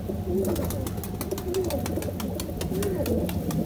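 Domestic pigeons cooing, low rising-and-falling coos repeating one after another, with a run of quick sharp clicks through the middle.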